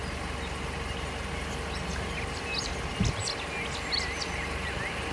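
Small birds chirping and twittering, more busily in the second half, over a steady low rumble, with one dull thump a little after three seconds.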